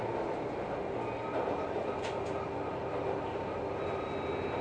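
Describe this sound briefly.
Interior running sound of a KiHa 11-100 diesel railcar: a steady diesel drone and rail noise, with a whine that slowly rises in pitch as the railcar gathers speed. Wheels click over rail joints now and then.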